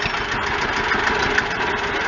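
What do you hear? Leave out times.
1964 Deutz D15 tractor's air-cooled single-cylinder diesel running steadily under load while pulling a plough, with rapid even firing beats.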